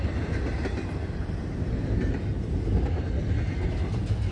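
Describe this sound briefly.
Intermodal train's double-stack well cars rolling away on jointed rail.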